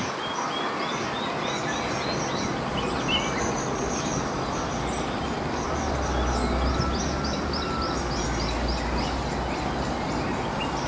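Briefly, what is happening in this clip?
Outdoor ambience of many small birds chirping in short repeated calls over a steady background hiss.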